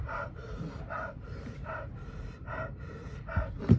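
A person panting hard through an open mouth, one breathy huff about every 0.8 seconds, typical of trying to cool a mouth burning from the Jolo chip. A sharp knock right at the start and another near the end.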